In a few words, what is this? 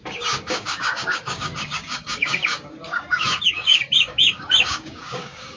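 duckling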